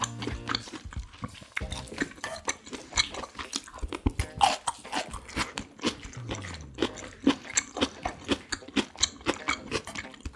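Close-miked chewing of a mouthful of chop steak: many quick wet mouth clicks and smacks as the beef is chewed.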